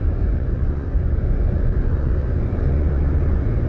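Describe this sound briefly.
Steady low rumble of road and engine noise inside a moving car's cabin, with no sudden events.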